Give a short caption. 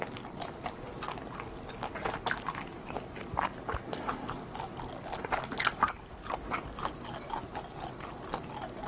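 Chewing of chewy mozzarella-cheese-filled rice cakes, heard as many small irregular mouth clicks and smacks.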